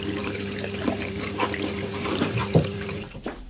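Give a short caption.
Toothbrush scrubbing teeth in quick back-and-forth strokes.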